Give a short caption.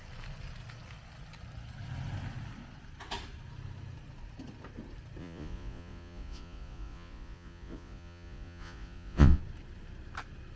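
Toyota Tacoma pickup's engine running at low speed while it manoeuvres a boat trailer into a driveway, a steady low rumble rising and falling a little.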